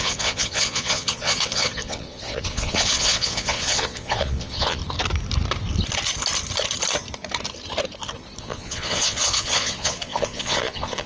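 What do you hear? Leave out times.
A dog eating dry kibble from a stainless steel bowl: steady, irregular crunching and clicking as the pieces are chewed and knocked about in the metal bowl, with a few low thumps now and then.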